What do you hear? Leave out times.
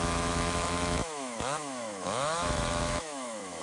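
Tanaka ECS-3309 two-stroke top-handle chainsaw: a few quiet clicks and knocks.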